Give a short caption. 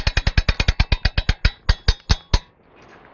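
Hand-crank winch's ratchet pawl clicking as the winch is cranked to wind in the saw-head lift cable. The clicks come in runs.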